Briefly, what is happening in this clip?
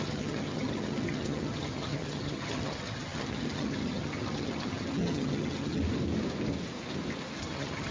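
Thunder rolling over steady rain.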